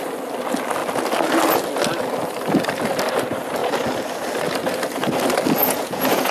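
Mountain bike, a 2013 Norco Truax hardtail, rolling fast down a dry dirt and gravel trail: knobby tyres crunching over loose stones, with steady rattling and clattering from the bike over bumps.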